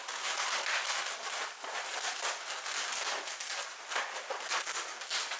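Latex modelling balloons rubbing and squeaking against each other as they are twisted together, a quick irregular run of squeaks and crackles.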